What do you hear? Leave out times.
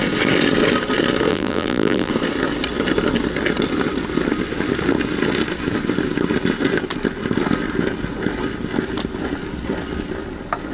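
Water heating and bubbling in a wok with pork belly over a wood-fired clay stove, with scattered sharp clicks throughout.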